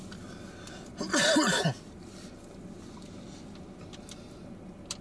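One short, harsh vocal burst from a person, cough-like, a little over a second in, over a steady low hum. A couple of faint clicks follow near the end.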